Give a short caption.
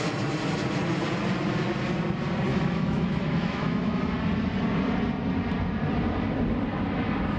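A Boeing 757-300's twin turbofan engines at takeoff climb power as the jet climbs out and passes overhead.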